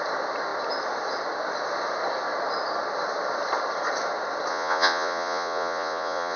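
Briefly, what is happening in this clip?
213 series electric train heard from inside the front car: wheels clicking over rail joints in pairs under a steady running rumble. The pairs come further apart and grow softer as the train slows into the station.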